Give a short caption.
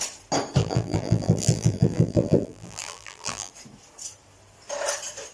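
Hand carpet-fitting work: scattered scrapes, taps and clicks of tools on the carpet and its edge.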